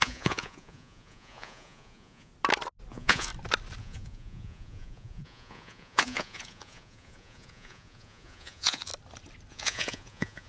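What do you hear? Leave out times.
Gerber hatchet chopping and splitting firewood into kindling.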